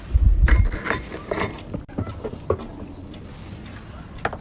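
Light handling noises from hands working with soaked biscuits and a plastic box: a few scattered short clicks and taps, with a low bump about half a second in.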